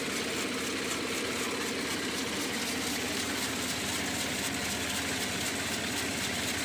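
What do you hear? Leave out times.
Chaff cutter driven by a diesel engine, running steadily while its blades chop green fodder.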